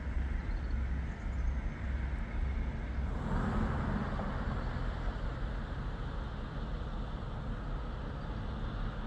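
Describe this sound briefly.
Diesel locomotive engine running under power as the train passes, with a deep, rhythmic throb.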